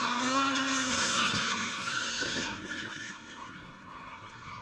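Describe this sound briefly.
Drifting car's engine revving, its pitch rising and falling, under a loud tyre screech as the car slides.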